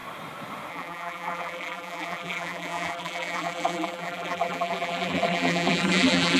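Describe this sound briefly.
A DB Class 642 Desiro diesel multiple unit passing close by.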